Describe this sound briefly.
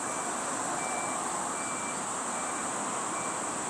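Steady high-pitched chorus of summer insects.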